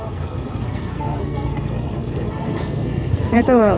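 Motor vehicle engine running close by with a low, steady rumble.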